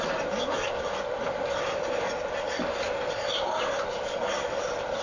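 Soft, irregular rubbing and scraping from a hand working inside a large aluminium stockpot, over a steady low hum.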